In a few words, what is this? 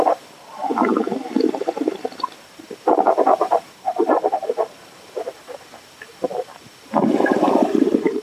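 wine slurping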